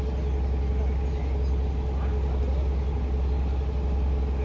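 The boat's engine running steadily at slow speed as the vessel passes under the bridge: a deep, even rumble with a constant hum over it. Nothing stops or changes.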